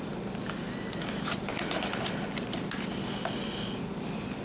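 Handling noise from a plastic VHS-C camcorder body: scattered light clicks and taps, with two louder sharp clicks about a second apart near the middle.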